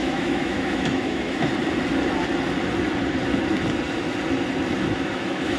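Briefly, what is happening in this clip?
High-pressure gas wok burner running at full flame: a steady, unbroken rush of noise.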